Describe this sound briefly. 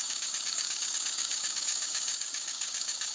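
3D-printed ABS oscillating-cylinder engine running fast on compressed air: a rapid, even stream of hissing puffs as air exhausts from the cylinder on each stroke.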